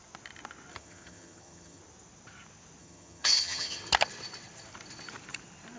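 A putted disc, a Magma Soft Tui putter, strikes the chains of a metal disc golf basket about three seconds in: a sudden loud crash of chains that jangles and fades over about two seconds.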